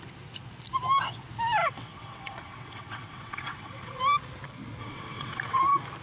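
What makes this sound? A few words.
monkey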